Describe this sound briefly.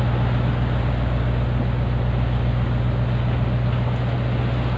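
Longline tuna boat's engine running with a steady low hum, with sea water rushing along the hull.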